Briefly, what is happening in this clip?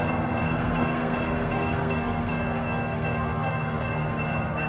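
Approaching diesel freight train led by a GE AC44CW: a steady low engine rumble.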